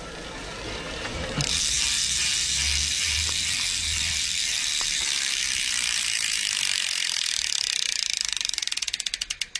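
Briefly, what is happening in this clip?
Mountain bike rear hub freewheel ratcheting as the hand-spun rear wheel coasts. It makes a fast, continuous buzz.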